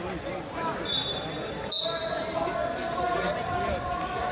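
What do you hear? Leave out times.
Voices echoing around a gym crowded with spectators, with brief high squeaks from wrestling shoes on the mat.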